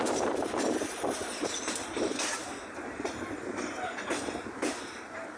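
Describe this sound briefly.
Toshiba electric train car running on the Urquiza line, heard from inside the car: a rumble and irregular clacks of the wheels over the rail joints.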